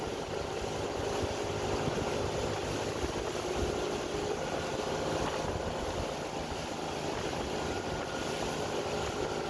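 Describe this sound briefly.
Motorboat engine running steadily at speed while towing, mixed with the rush of the boat's wake and wind buffeting the microphone.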